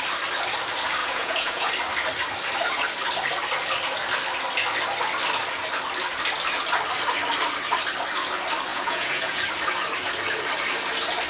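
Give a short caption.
Steady aquarium water noise: the tank's filter and aeration keep water trickling and bubbling without a break, a continuous hiss full of tiny crackles.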